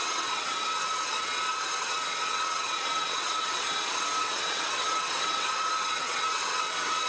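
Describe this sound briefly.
Handheld hair dryer running steadily on one setting: a constant motor whine over a rush of air. It is blowing over a freshly brushed layer of acrylic binder to dry it.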